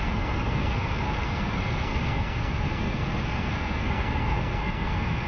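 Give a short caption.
Steady rush of wind over a bike-mounted camera's microphone on a fast road-bike descent, with a few steady tones riding above the noise.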